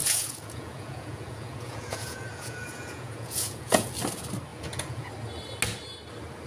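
Granulated sugar pouring into a steel pot of milk, a short hiss in the first half-second. A few sharp clicks and knocks follow around three and a half and five and a half seconds in, over a steady low hum.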